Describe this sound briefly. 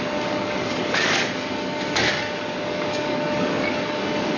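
Steady hum and rush of a large warehouse store's room noise and ventilation.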